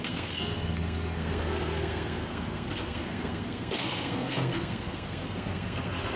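Komatsu PC78UU excavator's diesel engine running steadily under working load, with several scattered knocks and crunches as the bucket breaks masonry from a wall.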